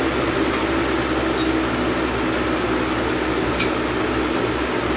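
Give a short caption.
Steady mechanical hum and rush of running machinery.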